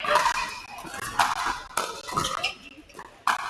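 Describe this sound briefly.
Pickleball paddles striking a hard plastic ball in a soft dinking exchange at the net.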